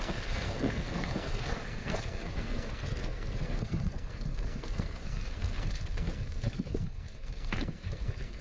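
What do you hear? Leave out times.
Wind buffeting the microphone as a mountain bike rides fast over a dirt road, with steady tyre rumble and many short rattling knocks from bumps in the surface.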